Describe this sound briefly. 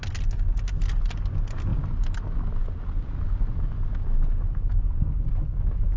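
Car driving, heard from inside the cabin: a steady low rumble of engine and tyres on the road.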